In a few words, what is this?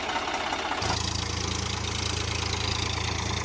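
tractor engine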